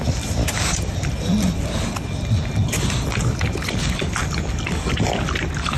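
Bully puppies grunting and snuffling as they play. Near the end come quick wet clicks as they lap water from a steel bowl.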